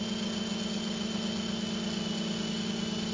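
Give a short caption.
Motor and propeller of an FPV aircraft, heard from on board, running steadily with a high whine.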